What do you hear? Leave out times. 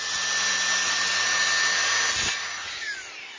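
Circular saw cutting through a 50 mm AAC (autoclaved aerated concrete) panel: a steady motor whine over a gritty cutting noise.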